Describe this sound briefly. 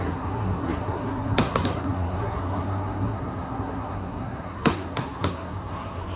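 Short sharp clicks from hands-on chiropractic work on a patient's upper back.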